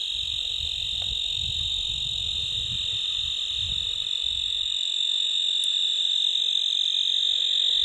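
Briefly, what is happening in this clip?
Steady, high-pitched chorus of crickets and other insects chirring in the sagebrush. Gusts of low rumble from wind on the microphone come and go.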